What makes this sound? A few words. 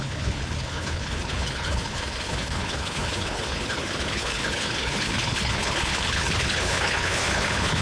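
vehicle engine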